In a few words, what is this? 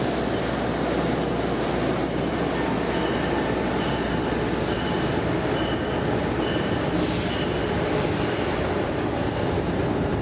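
train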